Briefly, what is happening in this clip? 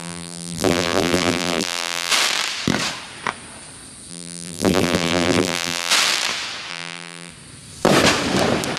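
Great Grizzly 'Double Down' 18-shot finale repeater cake firing.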